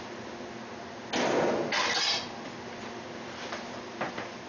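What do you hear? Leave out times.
Hard dishware clattering and knocking.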